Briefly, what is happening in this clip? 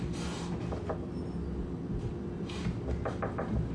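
Dishes and cutlery clinking and knocking over a steady low hum.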